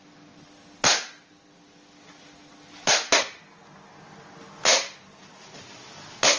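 Five sharp cracks of high-voltage capacitor discharges fired through a spark gap into water: electrohydraulic (Yutkin-effect) shocks. They come about one and a half to two seconds apart, with two in quick succession near the middle.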